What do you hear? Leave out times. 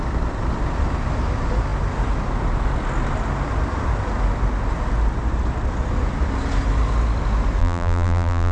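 A car driving in town traffic.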